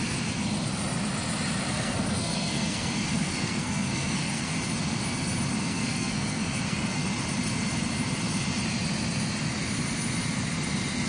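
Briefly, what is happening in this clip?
Helicopter running on the ground nearby, its engine and rotors making a loud, steady noise that holds even throughout.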